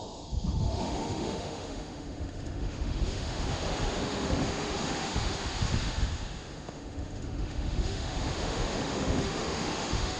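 Sea waves washing in, swelling and easing in loudness, with wind buffeting the microphone.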